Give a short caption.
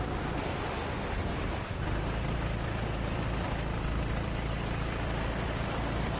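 Go-kart running at speed around a track, its motor note rising slowly in pitch several times as it accelerates out of corners, over a heavy rumble of wind on the onboard camera's microphone.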